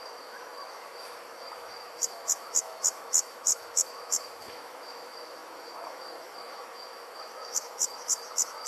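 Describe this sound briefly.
Night insects calling.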